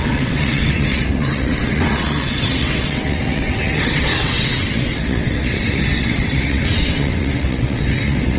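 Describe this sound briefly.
Freight cars (hoppers, a boxcar and gondolas) rolling across a steel girder bridge: a steady heavy rumble of wheels on rail, with thin high wheel squeal now and then.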